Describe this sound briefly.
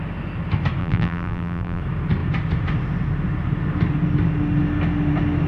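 North Eastern Railway 1903 Autocar railcar running along the line, its engine's steady low hum and its wheels clicking over the rail joints growing steadily louder as it draws closer.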